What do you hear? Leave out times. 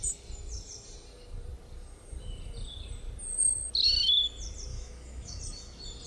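Birds chirping faintly in the background: runs of short, high repeated notes.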